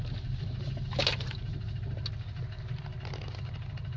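Small boat motor running steadily with a low, even hum. A brief sharp knock or rattle comes about a second in.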